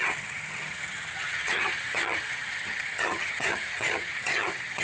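Metal spatula stirring banana-blossom adobo in a metal wok: a steady sizzling hiss from the frying food, cut by about eight sharp scrapes and knocks of the spatula against the pan.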